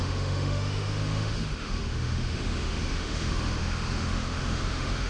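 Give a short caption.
Ducati XDiavel S's 1262 cc V-twin accelerating hard.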